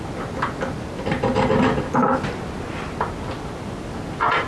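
A small file rasping briefly across a neck bolt's threads to mark where it will be cut, about one and a half seconds in, followed by a few light clicks and taps, the loudest two near the end.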